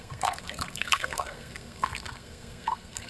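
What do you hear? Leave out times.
Water splashing and trickling in small irregular spurts and drips as a large carp, foul-hooked in the back, thrashes at the surface, over a faint steady low hum.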